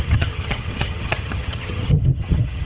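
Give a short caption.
A deck of tarot cards being shuffled by hand.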